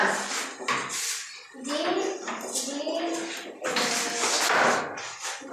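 Children's voices talking and calling out, mixed with light knocks and clatter as foam alphabet mat tiles are handled; the loudest moment is a sharp call about four and a half seconds in.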